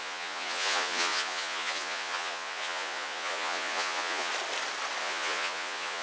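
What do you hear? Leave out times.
Shallow river water rushing steadily.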